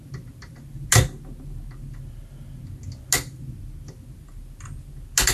Sound effects > Other mechanisms, engines, machines
MECHSwtch-Samsung Galaxy Smartphone Lamp Switch, Click On, Off Nicholas Judy TDC
A lamp switch clicking on and off.
switch, Phone-recording, lamp, click, off, foley